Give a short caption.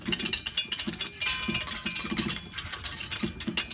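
Several upturned bicycles played as percussion instruments.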